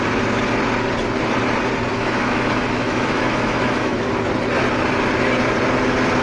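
A bus's engine and road noise, heard from inside the cab while it runs at speed. Near the end a horn with several tones sounds steadily for about a second.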